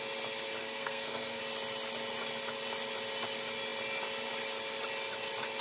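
Steady background hum of a few even tones over faint room hiss, with a couple of faint small clicks near the end.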